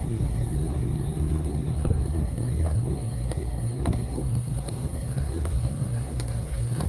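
Dogs chewing frozen chicken feet, with scattered sharp cracks and crunches. The loudest come about one and a half seconds in and just before the end, over a steady low hum.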